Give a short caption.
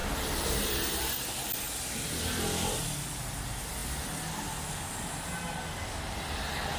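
Road traffic on a rain-wet street: passing cars and buses, tyres hissing on the wet asphalt over a low engine rumble.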